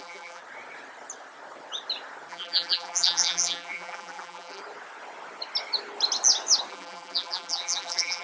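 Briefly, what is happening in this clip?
Small songbirds singing.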